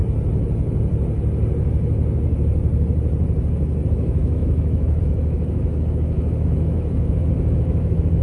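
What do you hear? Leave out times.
Dump truck's diesel engine and drivetrain running steadily under way, heard inside the cab.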